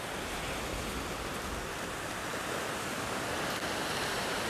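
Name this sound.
ocean waves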